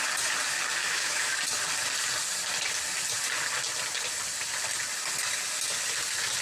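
Green mussels in their shells sizzling in hot oil in a large wok, the sizzle slowly fading, with frequent clicks and scrapes of a metal spatula stirring the shells against the pan.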